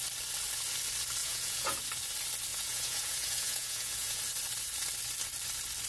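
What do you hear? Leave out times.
Pork chops sizzling steadily in hot fat in a frying pan, with occasional light scrapes and clicks as a fork and knife move them around in the pan.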